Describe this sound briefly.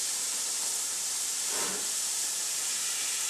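LMS Princess Coronation class steam locomotive 6233 Duchess of Sutherland pulling away under steam: a steady hiss of steam under the exhaust beats from its chimney.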